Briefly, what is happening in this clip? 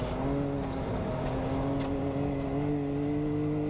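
Can-Am Maverick X3 Turbo RR's turbocharged three-cylinder engine running at high revs under throttle while the side-by-side is driven hard on a dirt track.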